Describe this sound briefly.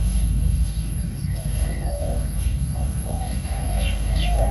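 Spotted dove cooing in repeated low phrases.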